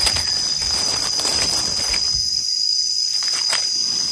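Steady high-pitched chorus of insects. There is rustling in the leaf litter for the first two seconds or so, and a single sharp click a little before the end.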